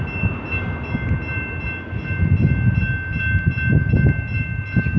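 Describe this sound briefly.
Railroad grade-crossing bell ringing steadily while the flashers blink and the gate arms rise after a train has passed.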